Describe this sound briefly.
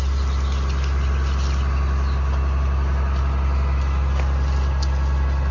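Steady low rumble.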